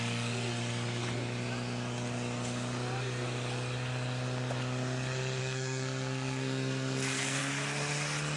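Portable fire pump's engine held at full throttle, a steady high engine note whose pitch creeps slightly higher later on, as it pumps water out through the hoses to the nozzles.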